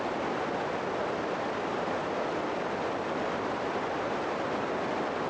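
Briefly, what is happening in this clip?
A steady, even hiss that does not change, with no other sounds in it.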